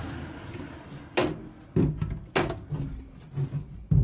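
Sheet-metal furnace access door being taken off and handled: a short scraping hiss, then three sharp knocks about half a second apart, and lighter taps near the end.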